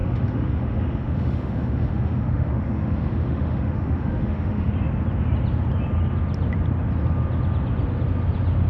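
Steady low rumble of distant road traffic, with a few faint high chirps now and then.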